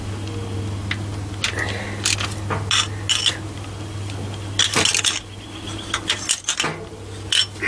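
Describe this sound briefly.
Metal hand tools clinking and knocking: a socket wrench and extension being handled and set onto the thermostat housing bolts, in a scattering of sharp separate clinks.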